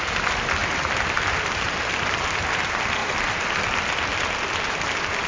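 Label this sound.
applause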